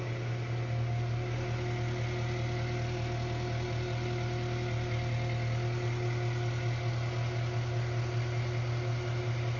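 Engine of a large wheeled machine idling steadily: a constant, even low hum with fainter steady higher tones above it.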